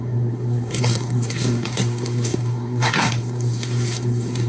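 Sticky glue slime being kneaded and pulled apart by hand: a run of irregular crackling, tearing squelches, the loudest a little past three seconds in. A steady low hum runs underneath.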